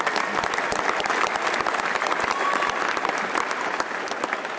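Spectators applauding, with a few sharp claps close by, easing off near the end.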